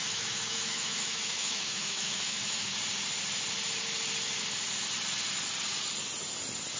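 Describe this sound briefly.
Belt grinder running steadily, its electric motor driven through a frequency converter, with some noise from the abrasive belt itself running over the wheels.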